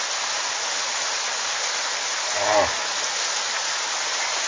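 A thin waterfall splashing steadily down a rock face into a shallow stony pool: an even, hissing rush of water. A brief voice sounds about two and a half seconds in.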